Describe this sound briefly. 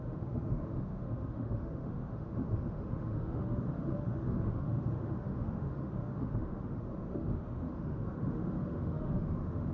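A car driving steadily on a concrete highway, heard from inside the cabin through a dash cam's built-in microphone: an even, low rumble of tyre and engine noise.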